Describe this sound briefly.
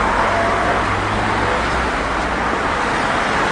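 Steady city street traffic: cars driving past on a busy road, with a low engine hum underneath.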